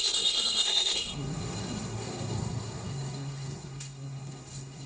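A motorcycle's electric disc horn driven by a two-wire horn strobe module, sounding as a loud, rapid stutter of beeps, several a second, for about a second and a half. It then stops, leaving a steady low drone.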